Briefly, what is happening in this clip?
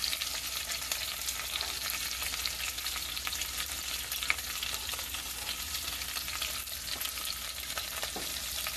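Chicken legs browning in hot oil in a pot with chopped onion, green bell pepper and garlic, sizzling steadily with many small pops.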